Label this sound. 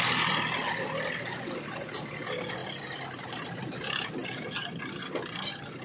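tractor engine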